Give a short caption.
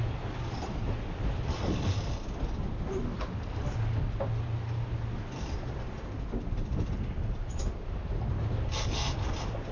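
Fishing boat running, a steady low engine rumble mixed with wind and water noise, with a few short hissing bursts.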